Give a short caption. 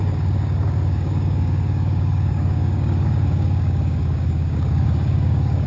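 Motorcycle engine running steadily under way.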